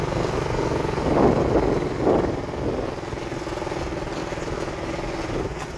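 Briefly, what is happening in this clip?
Motorcycle engine running during a ride, with a few clicks and knocks.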